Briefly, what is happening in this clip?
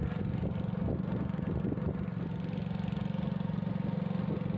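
Small outboard motor of a fibreglass fishing boat running steadily at a constant speed as the boat moves across the water.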